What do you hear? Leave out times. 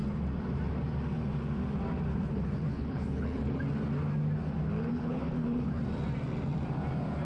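A pack of 2-litre banger racing cars running and revving together, many engine notes rising and falling over a deep rumble.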